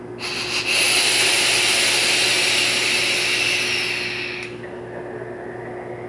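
Vape hissing during a long, hard drag of about four seconds as the coil fires and air is pulled through the atomizer, fading out near the end, followed by a softer breath out.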